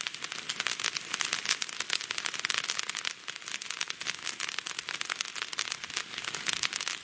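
Jorge Vulkan JF16 firework fountain burning, its spray of sparks giving a dense, rapid crackling over a steady hiss.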